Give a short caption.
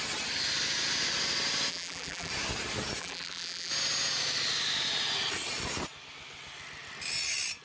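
Electric angle grinder running and grinding a steel knife blade made from a chainsaw bar, first with a sanding disc and later with a thin grinding disc on the edge.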